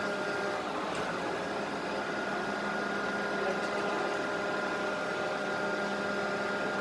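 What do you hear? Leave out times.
Rear-loader garbage compactor truck running stationary, a steady engine drone with held whining tones that shift in pitch a few times.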